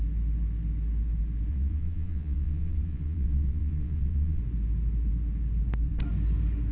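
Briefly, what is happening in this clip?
Cabin noise inside a taxiing Boeing 777: a steady low rumble from the engines and the wheels rolling over the taxiway.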